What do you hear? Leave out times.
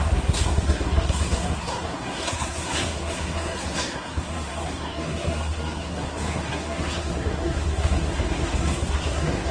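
Diesel engine of a single-drum road roller running with a steady hum and deep rumble as it rolls close by on a gravel road.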